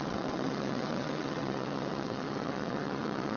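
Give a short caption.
An engine running steadily, a low drone with a constant hum.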